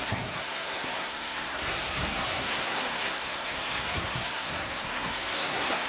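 Strong wind gusting over the microphone, with low rumbling buffets every second or two, over the steady hiss of a choppy, whitecapped sea.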